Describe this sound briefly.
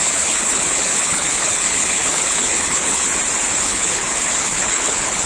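Steady rush of water from a small ephemeral waterfall, a short-lived seasonal cascade tumbling over rocks.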